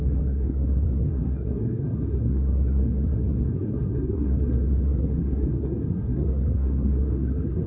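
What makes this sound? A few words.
jet engine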